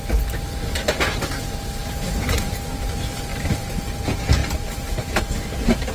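Aircraft cabin on the ground before departure: a steady low rumble of air and systems with a faint steady tone, and scattered light clicks and knocks.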